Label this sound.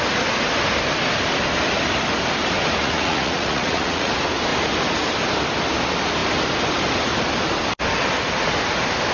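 waterfall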